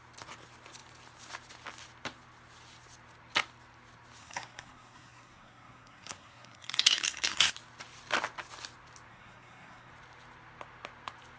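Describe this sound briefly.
A deck of tarot cards being shuffled by hand.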